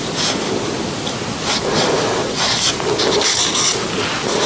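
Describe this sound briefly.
Wool yarn and a yarn needle scratching and rustling as small crocheted pieces are stitched together by hand, heard close on a clip-on microphone.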